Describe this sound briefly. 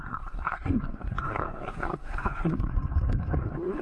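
Muffled water sloshing and gurgling with bubbles around a camera held just under the sea surface.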